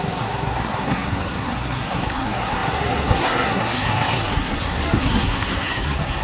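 A motorcycle engine running as the bike rides closer, growing a little louder.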